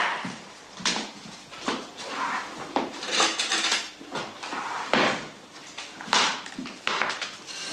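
Kitchen drawer pulled open and rummaged through, with a run of knocks, clicks and short clatters.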